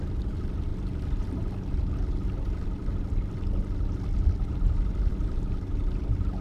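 Outboard motor running steadily at slow trolling speed, a constant low hum with a faint steady whine above it, along with water churning at the stern.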